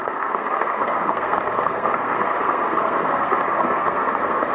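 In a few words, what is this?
applause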